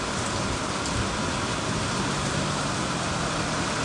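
Heavy thunderstorm rain falling with great force, a steady even hiss of downpour.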